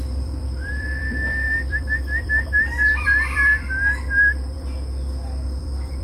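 A clear, high whistle: one long note that rises and holds, then a quick run of about ten short falling notes, ending about three and a half seconds later.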